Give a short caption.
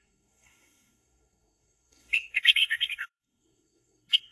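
Red-whiskered bulbul singing.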